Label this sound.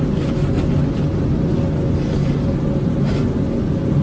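cat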